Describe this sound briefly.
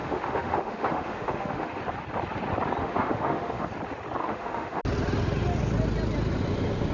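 Steady rumble and road noise of a moving vehicle.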